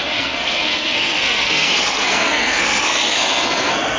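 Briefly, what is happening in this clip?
Small turbine engine of a radio-controlled L-39 model jet (SW190 turbine) running in flight as the jet passes, with sweeping pitch changes.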